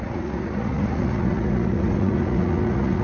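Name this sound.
machine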